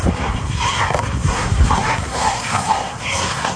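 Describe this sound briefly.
Several XL American Bully dogs play-fighting, with short, scattered vocal noises and scuffling.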